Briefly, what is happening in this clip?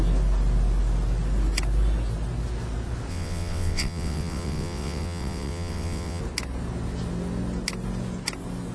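Six sharp computer-mouse clicks, spaced unevenly, over a loud, steady low rumble.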